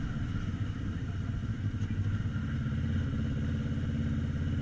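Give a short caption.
Motor scooter engine running steadily, heard from on the scooter itself.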